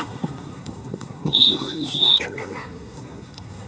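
A sharp shout, then two short, high whistle blasts a little over one and a half seconds in: a referee's whistle on a flag football field.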